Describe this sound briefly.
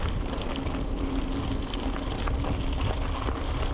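Bicycle ridden along a rough trail: wind noise on the microphone and tyre rumble with fine crackling, over a steady low hum.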